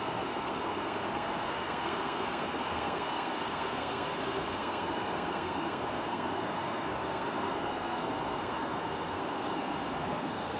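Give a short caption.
Jet engines of a taxiing Airbus A330-200 running at taxi power: a steady rush with a high whine.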